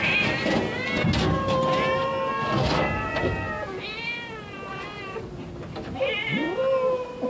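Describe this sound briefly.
Several cats meowing over one another, insistent and overlapping calls: hungry cats begging for food.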